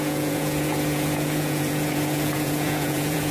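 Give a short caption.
Steady electrical mains hum, several even tones held without change, with a few faint clicks.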